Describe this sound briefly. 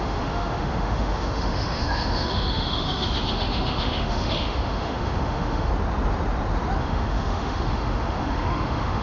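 Steady low rumble of distant city traffic, with small birds calling over it.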